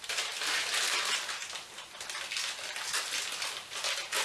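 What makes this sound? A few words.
plastic packaging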